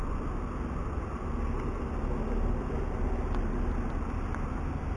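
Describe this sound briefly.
Buses running and moving around a bus station, a steady engine rumble of traffic.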